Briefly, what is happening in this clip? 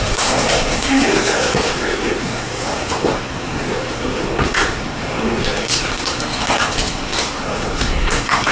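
Hands handling a trading-card hobby box and its foil-wrapped card packs: scattered crinkles and rustles.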